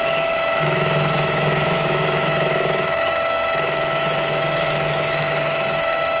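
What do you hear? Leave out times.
Metal lathe running with a steady motor whine while a cutting tool finishes the edge of a small flywheel blank, a lower cutting sound coming and going.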